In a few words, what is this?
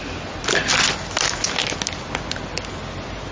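plastic bag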